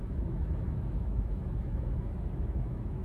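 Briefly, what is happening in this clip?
Steady low rumble of idling and creeping traffic heard from inside a car's cabin.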